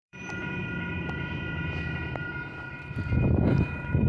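Distant locomotive horn sounding one long, steady chord as the train approaches the crossing. About three seconds in, a louder low rumble builds up under it.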